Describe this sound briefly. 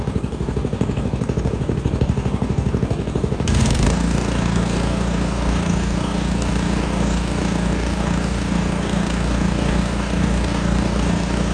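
Murray riding mower's 14.5 hp OHV engine running: it idles.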